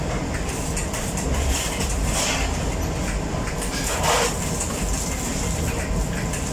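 Steady low rumble and hum of bakery machinery, with a few short noises over it, the loudest about four seconds in.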